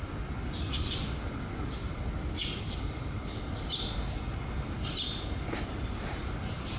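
Birds chirping faintly: a handful of short, high chirps a second or so apart, one rising and falling about three and a half seconds in, over a steady low outdoor rumble.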